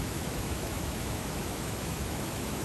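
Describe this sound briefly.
The Rhine Falls, a large river waterfall: a mass of water pouring over rock and churning in white rapids, making a loud, steady rushing noise.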